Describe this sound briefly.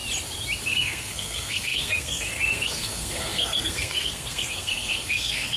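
Small birds chirping and calling all through, with chicken sounds.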